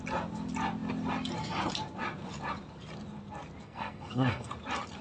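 Close-up eating sounds: irregular crunching and wet chewing of raw leafy greens and other raw vegetables, with lip smacks.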